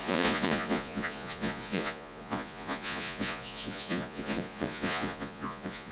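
Short, irregular, scratchy strokes of colouring on a paper drawing sheet, a few a second, the loudest cluster just under half a second in.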